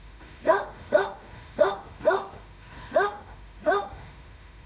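A dog barking at a monitor lizard: seven single sharp barks, irregularly spaced about half a second to a second apart.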